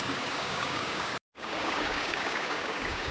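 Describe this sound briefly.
Small rocky brook running over stones.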